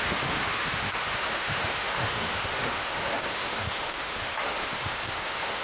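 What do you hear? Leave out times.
Newly lit charcoal fire flaring up in a metal pan: a steady rustling hiss of flames with scattered small crackles and pops.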